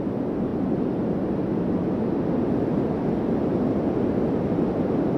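Steady wind, a low, even rush with no gusts or whistles.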